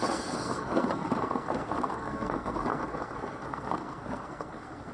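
Daelim Witty 100 scooter rolling down a rough, loose road: a dense crackle of tyres over grit and stones with the bike rattling, and a brief hiss at the start.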